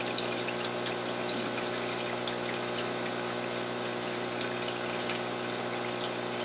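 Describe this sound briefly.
Aquarium filter return water trickling and splashing steadily onto the tank's surface, with a constant hum from the filter's pump motor underneath.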